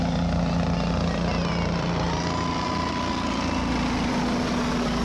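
Helicopter flying low overhead: a steady drone of engine and rotor with a constant low hum.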